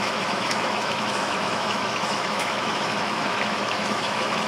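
Pot of salted fish with onions and peppers simmering in its own juices and oil: a steady bubbling sizzle with a few small pops, over a faint low hum.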